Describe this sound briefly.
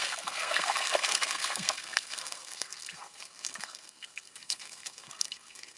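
Muddy water splashing and trickling as a woven bamboo basket is scooped through thick mud and shaken, the water draining out through its weave.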